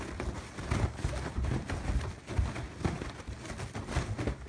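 Foil (Mylar) balloons crinkling and rustling as they are swung about, with irregular knocks and thumps as they bump together and into things.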